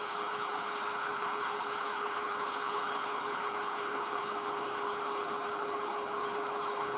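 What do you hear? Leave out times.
Boeing 737-8's CFM LEAP-1B jet engines running at taxi power: a steady rushing whine with a humming tone underneath, growing gradually louder as the jet taxis closer.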